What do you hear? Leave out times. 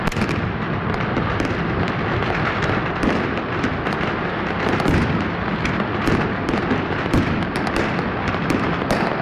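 Many fireworks going off at once across a city: a continuous crackling barrage with frequent sharp bangs and no gaps.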